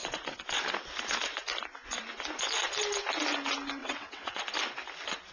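A cat chewing crunchy dry cat treats close to the microphone: a quick, irregular run of sharp crunches and clicks.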